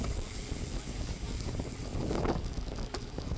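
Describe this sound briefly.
Wind rushing over the microphone on a moving bicycle: a loud, steady low rumble.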